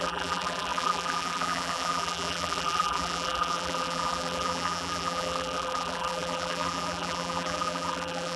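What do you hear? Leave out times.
A motor running steadily, a continuous machine drone with a high whine over a hiss, unchanging in pitch.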